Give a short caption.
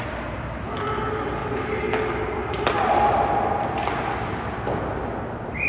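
Ice hockey game in a rink: sharp knocks of puck and sticks, and thuds against the boards, over a steady din from the arena.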